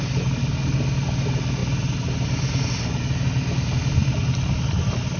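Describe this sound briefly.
Minn Kota bow-mount trolling motor's electric deploy mechanism running steadily as it lowers the motor into the water.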